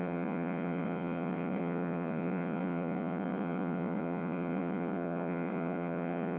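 Steady machine hum and hiss: a constant low hum with a faint high-pitched whine over an even hiss.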